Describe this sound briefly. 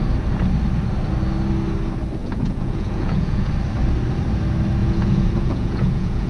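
Semi-truck engine running and tyres hissing on a wet road, heard from inside the cab.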